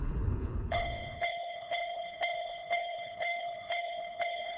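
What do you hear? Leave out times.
A low rumble of a passing jet airplane.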